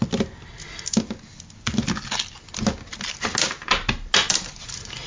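Deck of tarot cards being shuffled by hand: soft, irregular flicks and slaps of cards, with a few sharper ones about three and a half seconds in.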